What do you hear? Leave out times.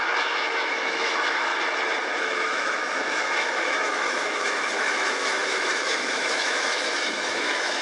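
Airbus A330 jet airliner's engines on final approach: a rushing roar with a steady whine on top.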